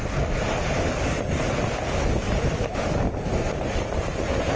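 Storm-force wind gusting hard across the microphone, a loud, continuous rush with no break.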